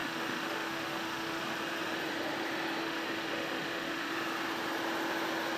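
Steady hum and hiss of an idling vehicle, with one constant low tone and no change in level.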